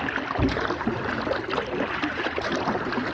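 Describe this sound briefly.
Kayak paddle strokes on calm river water: a steady stream of small splashes and drips as the blades dip and lift.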